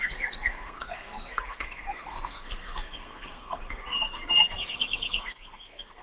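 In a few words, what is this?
birdsong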